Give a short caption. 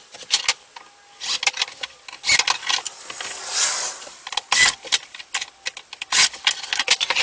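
Cordless drill driving one-inch drywall screws into a wooden panel.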